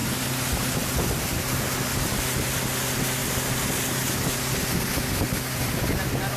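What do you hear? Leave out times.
Motorboat engine running at a steady cruising speed, a constant drone, with water rushing along the hull and churning in the wake. Wind buffets the microphone.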